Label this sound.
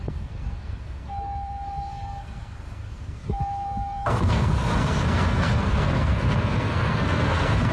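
ship horn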